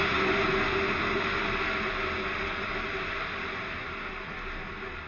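Yamaha YZ250 two-stroke dirt bike engine with wind rush, heard from on the bike; the engine note sinks and fades steadily, leaving mostly wind noise by the end.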